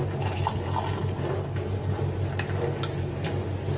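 Hot water being poured from an electric kettle into a ceramic mug, a steady filling sound under a low hum.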